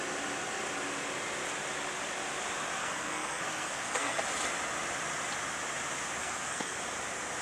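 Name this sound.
truck engine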